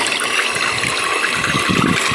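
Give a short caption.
Water trickling and splashing in a tilapia tank as a hand dip net is worked through it.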